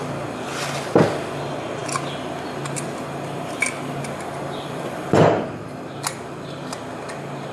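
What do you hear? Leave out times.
Metal hydroboost parts being handled on a workbench.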